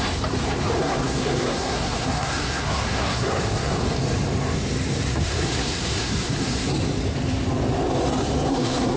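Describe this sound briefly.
Pressure washer spraying water.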